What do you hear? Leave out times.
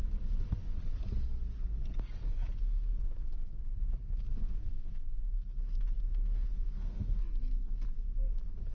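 Suzuki Jimny's engine crawling slowly over rough, axle-twisting off-road ruts, heard from inside the cabin: a low steady drone whose pitch rises and falls gently a few times, with scattered knocks and bumps.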